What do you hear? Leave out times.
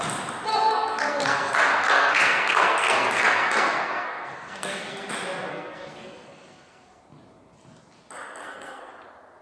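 Table tennis rally: the ball gives sharp clicks off the bats and the table, each one ringing in a large hall.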